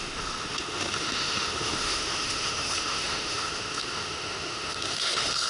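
A hooked small taimen thrashing at the water's surface beside an inflatable boat: loud splashing starts suddenly near the end. Before that there is only faint, steady river-water noise with an odd soft click.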